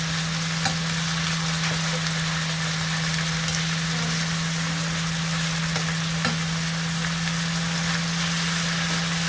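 Kimchi sizzling steadily as it is stir-fried in a nonstick wok, stirred with metal tongs that click against the pan a couple of times. A steady low hum runs underneath.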